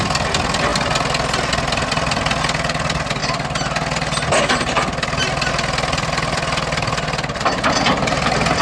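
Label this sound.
tractor engine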